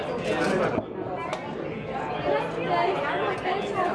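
Voices and background chatter of people talking in a busy bar room, with one sharp click about one and a half seconds in.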